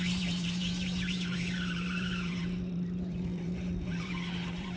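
Spinning reel's drag giving line in spurts as a hooked fish pulls against it: a raspy, high-pitched whirr, longest over the first two and a half seconds and again briefly later, over a steady low hum.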